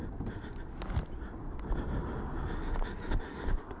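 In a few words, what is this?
car traffic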